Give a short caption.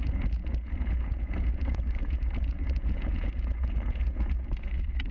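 Heavy wind rumble on the microphone of an action camera riding on a cyclocross bike at race speed, with constant rattles and knocks from the bike over rough, muddy ground and tyres on dirt.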